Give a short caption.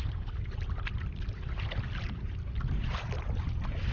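Wind buffeting the microphone on a kayak's bow, with choppy water slapping and splashing irregularly against the plastic hull. A faint steady hum sits underneath for most of it.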